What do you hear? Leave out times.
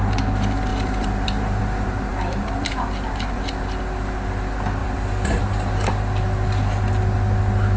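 Scattered light clicks and taps of plastic being handled as a power plug is fitted into a camera power strip's outlets.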